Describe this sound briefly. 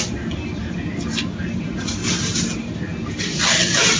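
Athletic tape being pulled off the roll and torn while an ankle is taped.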